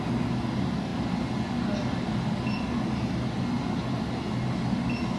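A steady low hum, with a few faint, brief high-pitched blips.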